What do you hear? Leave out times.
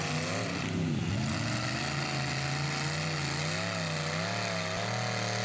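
Lifted Chevy Suburban's 454 big-block V8 under hard throttle, driving through deep mud on 48-inch tractor tires.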